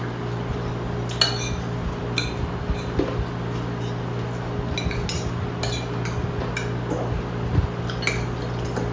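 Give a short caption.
Forks and spoons clinking on plates during a meal.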